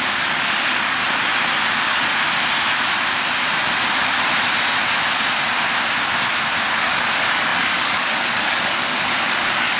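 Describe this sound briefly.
Firework fountains spraying sparks with a steady, loud hiss, growing slightly louder as more fountains burn together.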